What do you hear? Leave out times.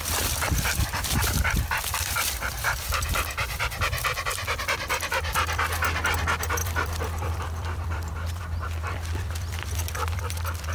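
Young Kangal dogs panting hard, a quick, even rhythm of breaths.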